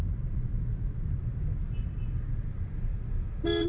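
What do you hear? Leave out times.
Steady low engine and road rumble inside a Suzuki Ignis car moving through town traffic.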